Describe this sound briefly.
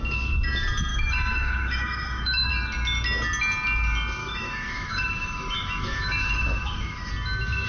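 Tubular metal wind chimes ringing in the breeze, many overlapping notes struck at random throughout.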